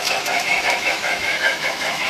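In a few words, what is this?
model train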